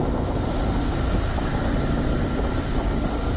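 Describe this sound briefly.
Triumph Scrambler 1200XE's 1200 cc parallel-twin engine running steadily on the move, its note shifting a little in pitch now and then, under a constant rush of road and wind noise.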